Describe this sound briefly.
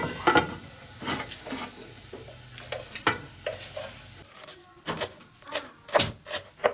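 Minced meat with peas and carrots sizzling as it fries in a large aluminium pan, a spatula scraping and knocking against the pan as it is stirred.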